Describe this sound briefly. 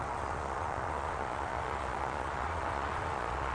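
Steady outdoor background noise.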